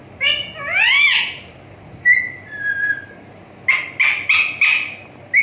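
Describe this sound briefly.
Rose-ringed parakeet calling in a string of separate calls.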